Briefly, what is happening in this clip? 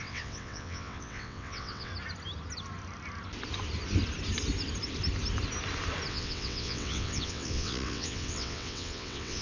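Outdoor birdsong from several wild birds: many short high chirps, with a few short fast trills, over a steady low rumble.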